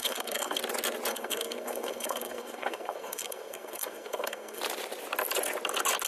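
Many small, sharp clicks and scrapes of hand tools handling an armoured cable and its fitting. A faint steady hum stops about two and a half seconds in.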